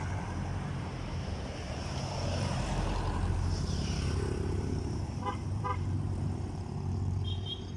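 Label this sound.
traffic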